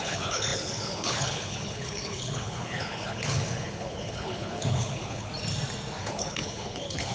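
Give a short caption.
Badminton play in a large, echoing sports hall: sharp, repeated racket hits on shuttlecocks and short shoe squeaks on the wooden court floor, with voices throughout.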